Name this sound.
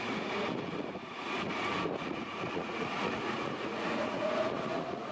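train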